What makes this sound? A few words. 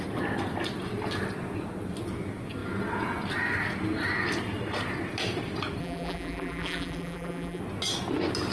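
spoon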